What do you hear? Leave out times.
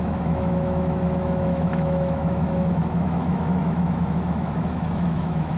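Tata Hitachi tracked hydraulic excavator working, its diesel engine running steadily under load.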